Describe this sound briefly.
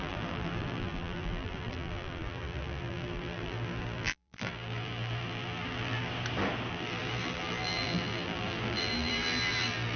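Rough, hissy audio track of an old Sony skip-field videotape playing back, over a steady low hum, with a few clicks.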